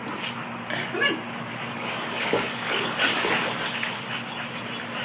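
A dog whimpering, with short high-pitched cries scattered throughout.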